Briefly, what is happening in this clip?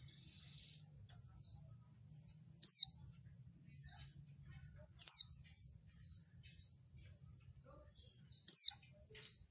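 Female pleci (white-eye) calling.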